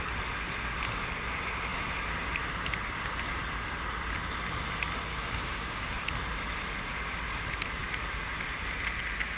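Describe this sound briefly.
A car driving along a country lane: steady engine and tyre noise that stays even throughout.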